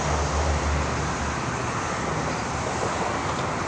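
Road traffic noise: a steady hiss of tyres on the highway, with a low engine rumble from a passing vehicle that fades about one and a half seconds in.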